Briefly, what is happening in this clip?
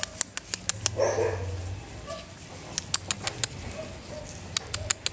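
A pit bull puppy's claws clicking on wooden planks as it walks about, in four quick runs of sharp ticks.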